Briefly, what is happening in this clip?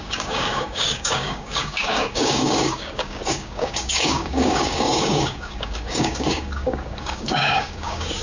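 Eating noises: noodles slurped from a cup of hot and sour noodles with chopsticks, with crunchy chewing of corn crackers, in short irregular bursts and clicks.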